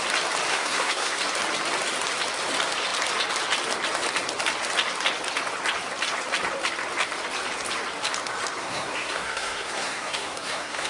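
Audience applauding: many hands clapping together at once, steady and loud, easing a little toward the end.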